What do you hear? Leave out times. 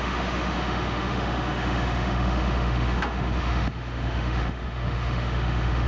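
Ford F750 digger derrick truck's engine running steadily to drive the boom hydraulics while the derrick boom is lowered from upright. The engine note changes several times.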